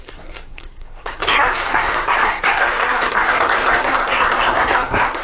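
Audience applauding, starting about a second in and dropping away right at the end.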